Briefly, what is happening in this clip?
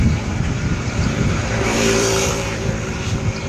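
Propeller airplane flying low overhead.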